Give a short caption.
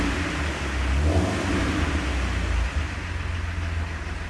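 Jeep Wrangler TJ's 4.0-litre AMC inline-six running with its accessory belt refitted.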